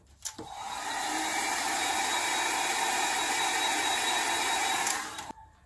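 Handheld hair dryer blowing steadily on alcohol ink to push and dry it: switched on about half a second in and cut off sharply shortly before the end.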